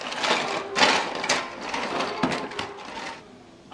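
Hard plastic toys clattering and knocking together as a child rummages through a plastic storage bin, a dense run of quick clacks that dies away after about three and a half seconds.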